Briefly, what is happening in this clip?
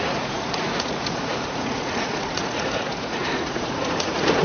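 Road bicycle rolling uphill on coarse tarmac: a steady tyre hiss with scattered small clicks and ticks from the bike.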